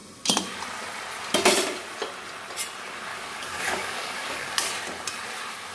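A metal lid clinks off a kadai about half a second in, then chicken pieces bubble and sizzle in spiced water while a steel spoon stirs them, knocking against the pan now and then.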